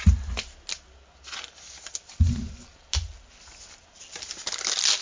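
A few soft knocks and a sharp tap as cards in hard plastic holders are handled. Near the end comes the crinkle and tear of a foil trading-card pack being opened.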